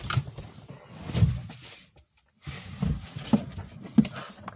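Rustling, bumping and scattered knocks of a phone being handled and moved about against clothing.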